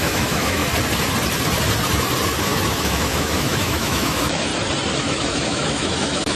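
Water-park splash-pad fountain jets gushing and splashing down into shallow running water, a steady rush.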